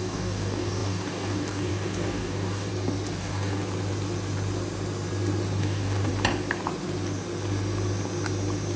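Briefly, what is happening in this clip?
Thick stew sauce bubbling as it simmers in a stainless steel pot, over a steady low hum.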